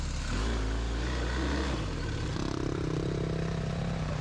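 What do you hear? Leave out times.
BMW R1250 GSA's boxer-twin engine pulling away from a stop and climbing a rocky trail, its revs rising and falling with the throttle. Short knocks over the stones are heard now and then.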